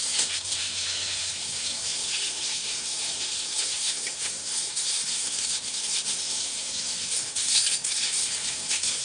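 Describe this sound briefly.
Garden hose spraying water to wash down a wooden chicken coop: a steady hiss and splatter of running water.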